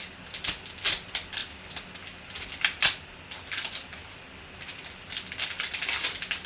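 Shiny black trading-card pack wrapper being torn and pulled open by hand: irregular crinkling crackles and clicks, thickest near the end.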